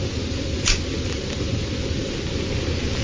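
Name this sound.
rain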